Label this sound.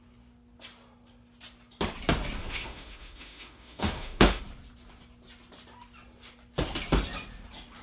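punching bag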